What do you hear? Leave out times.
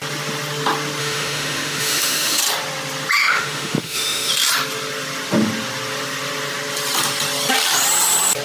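Cordless drill driving screws through plastic crate bottoms into a wooden pallet base in a series of short runs.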